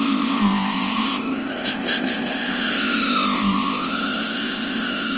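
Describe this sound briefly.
Bench-mounted power sanding disc grinding the rounded end of a Tasmanian oak board. The motor whine sags in pitch each time the wood is pressed in and recovers as it eases off, under the rasp of abrasive on hardwood.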